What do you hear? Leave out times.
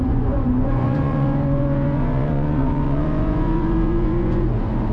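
Nissan Fairlady Z (S30) race car's 3.1-litre L28-based straight-six on Solex carburettors under load at racing speed, picked up by the onboard camera's microphone. The engine note repeatedly climbs and drops.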